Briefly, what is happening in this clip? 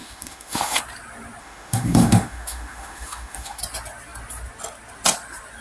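Paperboard puzzle box being opened and handled: scattered rustles, scrapes and clicks of cardboard.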